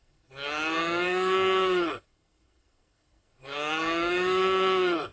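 A cow mooing twice: two long moos of under two seconds each, about a second apart, the pitch dropping at the end of each.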